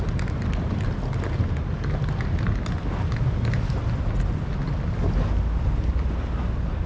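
Wind buffeting the microphone as a steady low rumble, with scattered faint ticks over it.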